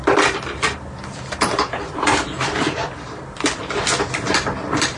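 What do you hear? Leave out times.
Scattered light clicks and taps of card-making supplies being handled and set down on a craft table.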